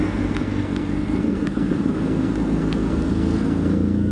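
Honda CBR1000RR inline-four engine running at a steady cruising speed, heard from the rider's helmet over a constant rush of wind and road noise on wet asphalt.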